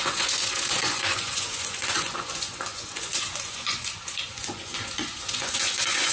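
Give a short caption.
Food frying in oil in a pan, a steady sizzle with a spatula now and then scraping and knocking against the pan.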